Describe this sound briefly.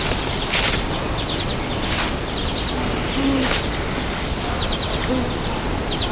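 Birds calling with quick, repeated trills over a steady outdoor hiss.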